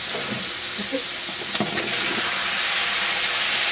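Onions and garlic sizzling steadily in olive oil in a large aluminium stockpot. A little under two seconds in there are a few sharp clatters as cut tomatoes go into the pot, and the sizzle then grows a little louder.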